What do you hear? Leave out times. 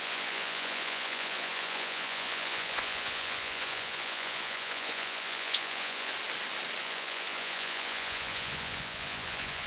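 Gentle rain falling steadily, with a few sharper drop hits standing out.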